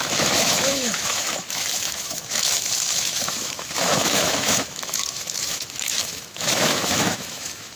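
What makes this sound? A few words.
plastic sack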